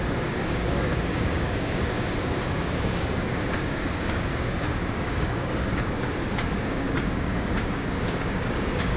Shalu Station, Shalu District - In the station
From the station hall to the platform